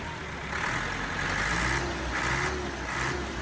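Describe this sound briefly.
ATS 290 4x4 tractor's diesel engine running, revved up in several short bursts that rise and fall in pitch over its steady low running sound.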